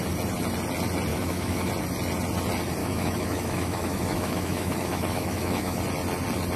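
Steady aircraft engine noise heard from inside the cabin: a constant low drone under a wide hiss.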